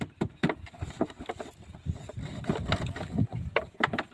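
Thin clear plastic bottle with a snake inside crinkling and knocking as it is gripped and handled, an irregular run of sharp clicks, several a second.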